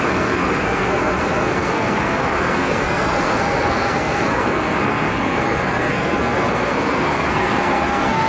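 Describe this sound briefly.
Jet airliner engine noise: a steady, even roar.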